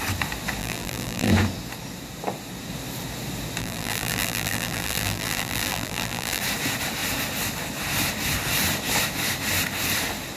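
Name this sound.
wiping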